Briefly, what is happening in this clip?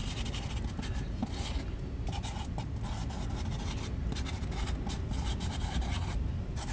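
Freight train of autorack cars rolling past: a steady low rumble with irregular scraping, rustling noise over it.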